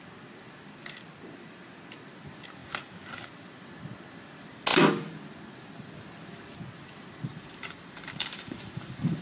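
A wrist-brace slingshot is fired once about four and a half seconds in: a single sharp crack as a pellet is shot, trailing off briefly. A few faint clicks and rustles come before and after it.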